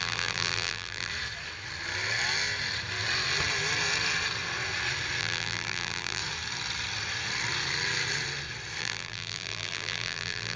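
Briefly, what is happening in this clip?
Engines of several modified demolition derby cars running hard at once, revving up and down in overlapping waves.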